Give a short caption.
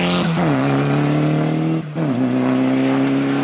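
A rally car's engine at full throttle, revving up and dropping sharply in pitch at each gear change as the car drives past on a rally stage.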